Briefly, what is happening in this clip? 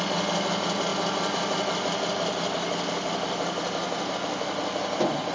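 Mack dump truck's diesel engine running steadily while the hoist raises the dump body.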